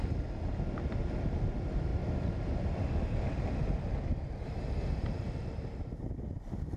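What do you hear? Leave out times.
Mahindra Centuro motorcycle on the move along a paved road: its engine running steadily under a heavy rumble of wind buffeting the microphone.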